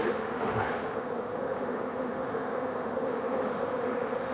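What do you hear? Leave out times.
Steady buzzing hum of a large mass of honey bees shaken out of their hive onto a sheet for an artificial swarm. A few sharp knocks of wooden hive boxes and frames being handled cut in now and then.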